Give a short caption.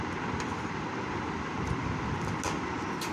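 Steady background noise with a few short clicks of a metal spoon against a stainless steel bowl as orange slices are tossed in marinade.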